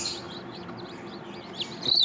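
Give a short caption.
Chicken chick peeping repeatedly from a pipped egg during hatching: short, high cheeps.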